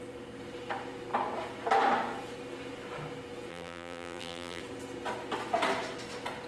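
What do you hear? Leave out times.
Electric potter's wheel humming steadily as wet clay is shaped on it, with short clatters and wet splashes of tools, clay and water in the workshop, about six of them scattered through.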